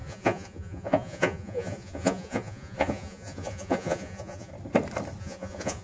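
Light, irregular metallic clicks and clinks as the 13 mm bolt on a brake-line bracket in the wheel well is worked loose by hand, about two a second.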